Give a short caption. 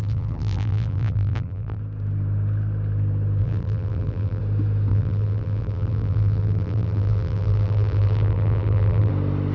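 JCB 8018 mini excavator's diesel engine running steadily while the arm digs.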